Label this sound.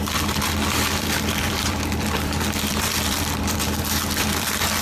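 cellophane bag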